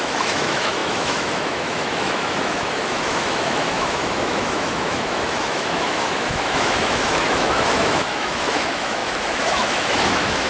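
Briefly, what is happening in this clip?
Small sea waves washing in the shallows at the water's edge, a steady surf noise.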